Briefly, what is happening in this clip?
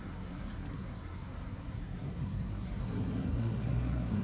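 Car engine running with road noise, heard from inside a slowly moving car.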